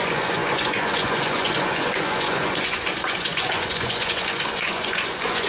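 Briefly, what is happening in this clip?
Ground-meat balls frying in oil: a steady sizzle with many small scattered crackles and pops.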